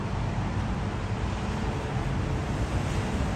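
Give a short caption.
Steady rushing background noise with a faint steady hum.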